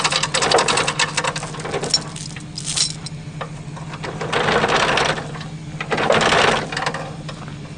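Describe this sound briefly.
Steel tow chains rattling and clinking as they are handled and hooked around a box truck's rear bumper.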